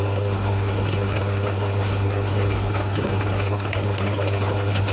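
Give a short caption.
Onions and beef simmering and bubbling in soy-based broth in a metal pan on an induction hob, over the hob's steady low hum, with light clicks of chopsticks against the pan.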